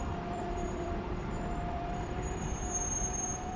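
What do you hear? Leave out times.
City street traffic: a steady din of road noise and engines.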